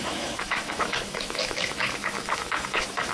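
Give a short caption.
Orange tabby cat suckling from a plastic feeding bottle's teat.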